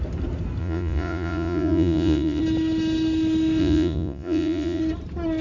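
Car horn honking: one long blast of about three seconds, then two short toots, over the low rumble of the car and traffic.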